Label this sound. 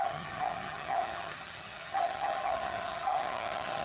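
dog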